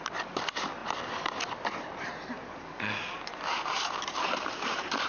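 Snowboard sliding over thin, packed snow, a continuous scraping hiss broken by many sharp clicks and scuffs from the board's base and edges.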